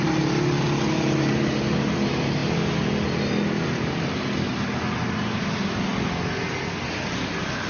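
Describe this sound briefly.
Road traffic: motor vehicle engines running and passing, a steady hum that swells and fades slowly.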